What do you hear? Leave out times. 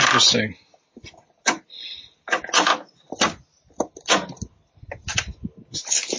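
Irregular clicks, knocks and key jangles from working the controls of a riding mower with its engine off, testing whether the cleaned PTO switch now passes power; no power reaches the PTO.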